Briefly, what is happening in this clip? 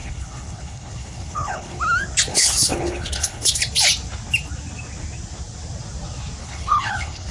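Birds chirping on and off in short rising and falling calls.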